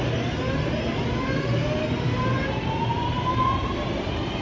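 Northern diesel multiple unit pulling slowly away, its underfloor diesel engines running with a steady low hum under a whine that rises in pitch as the train gathers speed.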